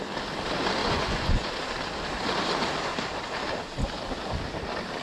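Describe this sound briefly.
Wind rushing over the microphone of a camera worn by a downhill skier, mixed with the steady hiss and scrape of skis gliding over groomed snow.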